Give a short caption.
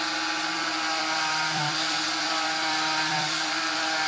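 Oscillating cast saw running with a steady high whine as it cuts through a fiberglass leg cast, its pitch dipping slightly now and then.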